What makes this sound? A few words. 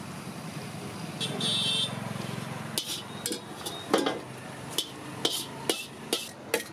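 skimmer on pan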